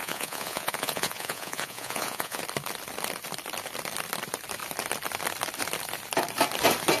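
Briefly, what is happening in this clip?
Steady rain pattering on hard ground and wet surfaces.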